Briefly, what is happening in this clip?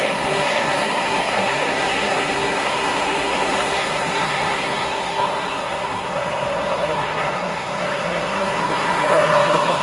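Machinery running steadily at constant speed: an even mechanical hum with steady whining tones on top.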